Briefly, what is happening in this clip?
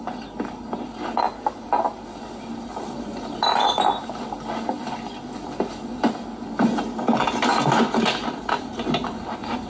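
Irregular clinking and clattering of glass and crockery, with a few sharper knocks among them.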